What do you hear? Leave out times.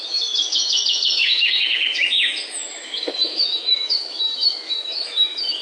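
Birdsong: several bursts of fast chirping trills over a faint steady hiss.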